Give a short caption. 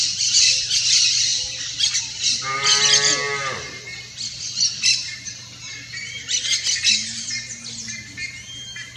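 Turquoise-fronted parrots giving harsh squawks over a steady high-pitched buzz.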